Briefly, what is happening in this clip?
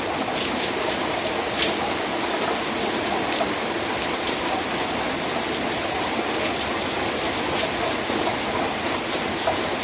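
Steady rain falling on the leaves of a fig tree and surrounding vine foliage, a continuous patter with many individual drops ticking through it.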